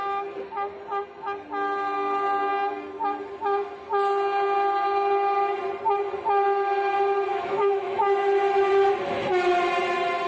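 Horn of the locomotive hauling the 12301 Howrah–New Delhi Rajdhani Express, sounded again and again as the train approaches at speed: quick short toots mixed with longer blasts of about a second each. Near the end the train's rush arrives, and the horn's pitch drops as the locomotive passes.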